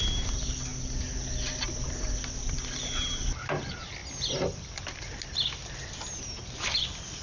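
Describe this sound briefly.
Handling noise from fishing in a small aluminium jon boat: scattered knocks and clicks.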